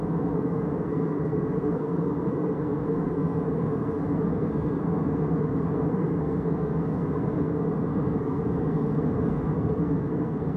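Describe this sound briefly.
Airbus A320 cabin noise in flight.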